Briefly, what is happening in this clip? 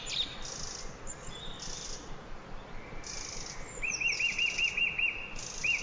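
Songbirds chirping and singing.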